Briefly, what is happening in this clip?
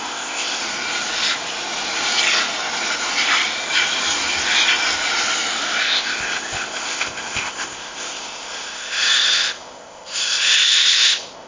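Aerosol freeze spray hissing steadily through its straw nozzle.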